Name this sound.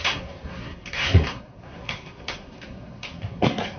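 handling noise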